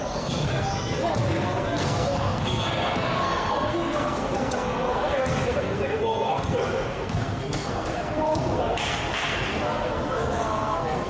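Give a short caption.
Untranscribed voices chattering in a sports hall, with basketballs bouncing on the wooden court now and then.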